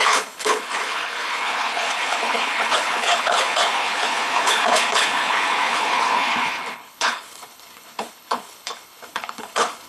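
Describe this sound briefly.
Hand scraper and knife picking and scraping hard old glazing putty out of wooden window muntins, with many scratches and clicks.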